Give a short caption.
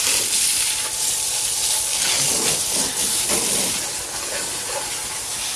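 Jet of water from a car-wash hose wand spraying mud off a pickup's side sill and wheel arch.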